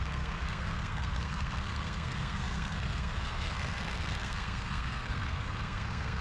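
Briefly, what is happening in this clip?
HO scale model train running on a layout.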